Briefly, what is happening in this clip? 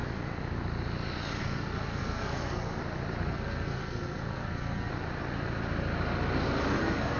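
Street traffic: a steady low engine rumble, with vehicles passing by.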